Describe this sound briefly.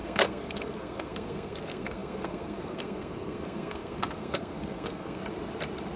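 Clear plastic blister tray clicking and crackling faintly as gloved hands handle it.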